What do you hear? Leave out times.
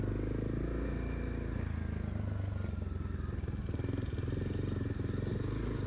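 Motorcycle engine heard from the rider's seat while riding at town speed, its note rising and falling several times as it pulls away and changes gear, with wind noise on the handlebar camera.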